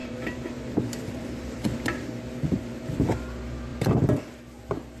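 Cast aluminium Tremec TR3550 transmission case being handled and shifted on a workbench: scattered light metal knocks, with two louder clunks about four seconds in, over a steady low hum.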